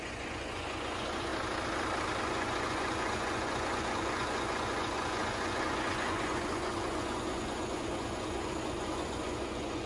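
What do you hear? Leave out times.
Diesel engine of a truck-mounted concrete pump running steadily, a constant drone with a fixed low hum.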